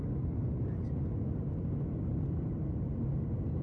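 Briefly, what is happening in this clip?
Jet airliner's turbofan engine heard inside the cabin next to the wing during descent.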